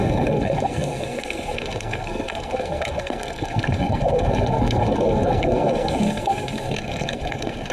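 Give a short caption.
Water rushing and swirling, heard underwater.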